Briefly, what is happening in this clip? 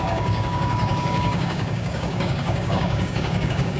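Cab interior of a heavy truck driving, its engine running steadily with a deep, even rumble under the road noise.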